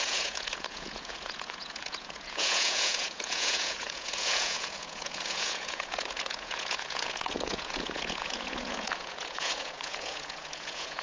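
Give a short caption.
Plastic carrier bag rustling and crinkling in several bursts as it is handled.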